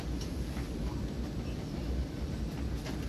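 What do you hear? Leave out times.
Steady low rumble of a jet airliner heard from inside the cabin on final approach, engine and airflow noise, running on through touchdown and the roll along the runway.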